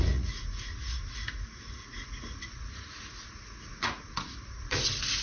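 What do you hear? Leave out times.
Low, steady kitchen rumble with scattered light knocks and clatter of pans and utensils.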